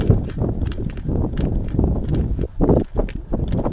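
Footsteps of a person jogging across grass, about two to three steps a second, over a steady low rumble on the microphone.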